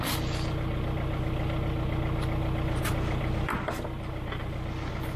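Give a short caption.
All-terrain vehicle's engine running steadily, with several short hissing bursts and a few sharp knocks over it.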